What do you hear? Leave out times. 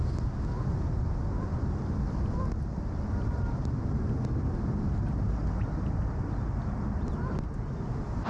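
Wind buffeting the microphone outdoors as a steady low rumble.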